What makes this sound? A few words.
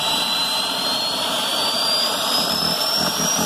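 turbine engine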